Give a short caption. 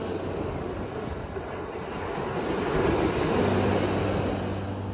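Small ocean waves breaking and washing up on a sandy beach.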